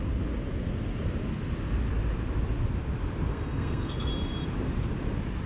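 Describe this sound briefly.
Ocean surf breaking and washing up the beach, a steady rushing noise.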